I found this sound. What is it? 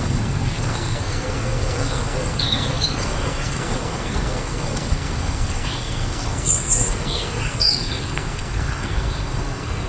Garden Bees
Ambisonic recording done with a Soundfield SPS200 microphone and Nagra VI recorder, converted to binaural by Harpex (KU100 HRTF).
Bees in a residential garden
birds, ambisonic, bees, ambience, nature, Ambiance, field-recording, SPS200, Soundfield, garden, Binaural, KU100, Nature-sounds